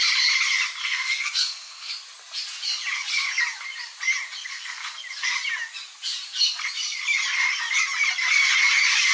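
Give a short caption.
Yellow-faced parrots (Alipiopsitta xanthops) squawking repeatedly in a rasping series.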